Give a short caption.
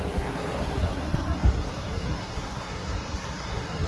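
Steady wash of ocean surf with wind gusting against the microphone in irregular low rumbles.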